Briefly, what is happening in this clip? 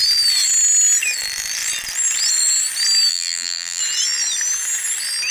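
False killer whales whistling underwater: many high whistles that rise, fall and loop, overlapping one another throughout, from the pod.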